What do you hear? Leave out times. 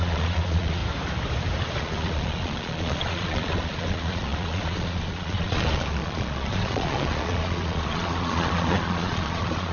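Shallow seawater lapping and sloshing.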